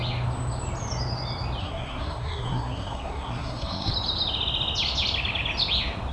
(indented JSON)
{
  "title": "wermelskirchen, hünger: friedhof - the city, the country & me: cemetery",
  "date": "2011-05-06 10:27:00",
  "description": "singing birds, a gardener and in the background the sound of the motorway a1\nthe city, the country & me: may 6, 2011",
  "latitude": "51.14",
  "longitude": "7.18",
  "altitude": "282",
  "timezone": "Europe/Berlin"
}